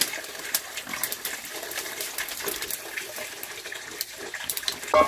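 Wood cooking fire crackling faintly with scattered small ticks, and one short, loud sound with a ringing pitch about five seconds in.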